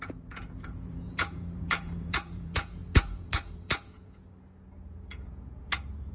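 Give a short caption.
Claw hammer striking a steel storm-drain grate and a metal bar wedged into it.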